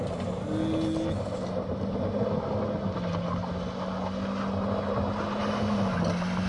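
A Toyota MPV's engine revved hard and held high as the car labours up a steep slope of loose dirt, its wheels spinning and throwing up dust. The engine pitch dips slightly twice, about three and six seconds in.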